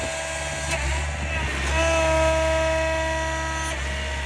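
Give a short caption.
AECT 3500 compressed earth block machine running: a steady engine drone with a high hydraulic whine that rises and holds as the press cycles.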